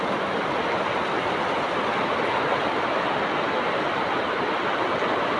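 Heavy rain pouring down in a steady, dense rush with no let-up.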